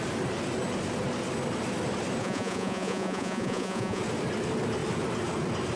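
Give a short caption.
Heidelberg Speedmaster SX 74 five-colour sheetfed offset press running: a loud, steady mechanical clatter with a fast, even rhythm.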